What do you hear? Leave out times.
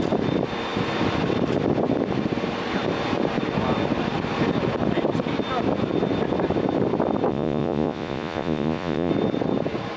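A boat's engine running steadily, with indistinct voices over it.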